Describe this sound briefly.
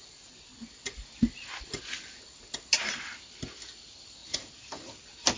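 Metal cookware handled at a steaming pot.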